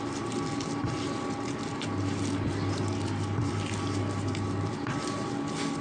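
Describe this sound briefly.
Wooden spatula stirring and pressing thick mooncake filling paste in a pan, with soft squishing and scraping and a few light knocks of the spatula against the pan.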